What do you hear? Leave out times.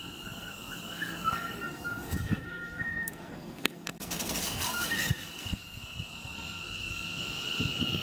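Greater Anglia Class 720 electric train with a steady high electric whine as it runs in and slows at the platform.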